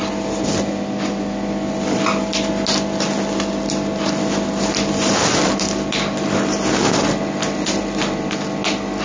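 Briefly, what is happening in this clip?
A cat's paws and claws batting and scratching at a wooden wall: scattered light taps and clicks.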